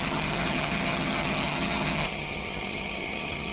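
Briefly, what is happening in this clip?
A machine hum with several fixed tones.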